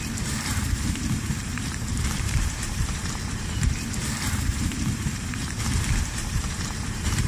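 Wood fire crackling in the firebox of a stove under a cauldron, over a steady low rumble.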